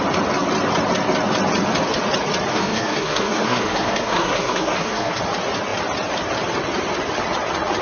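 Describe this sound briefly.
Nagema candy cut-and-wrap machine running: a rapid, even mechanical clatter from its cutting and wrapping mechanism, steady throughout.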